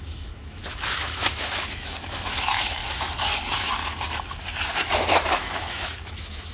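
Rustling and scraping in dry fallen leaves as someone moves about with a handheld phone, with a crisper rustle near the end, over a steady low rumble on the microphone.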